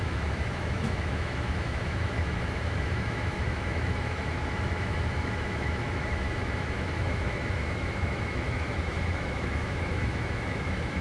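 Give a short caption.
Steady ambient noise on a Boeing 787 flight deck: a constant low rumble of airflow and ventilation with a faint steady whine.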